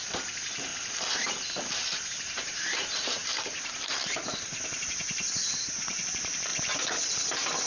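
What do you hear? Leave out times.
Insects droning steadily at a high pitch.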